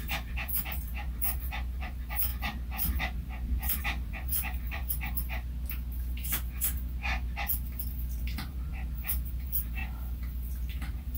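Small Maltese-cross dog panting faintly, quick breaths at about two to three a second, over a steady low hum.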